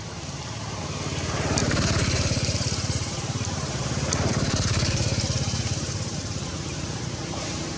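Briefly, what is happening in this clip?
Motor vehicle engines passing by. The engine noise swells and fades several times, and its pitch steps up and down.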